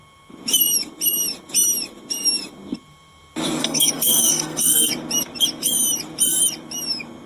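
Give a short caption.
Mice squeaking.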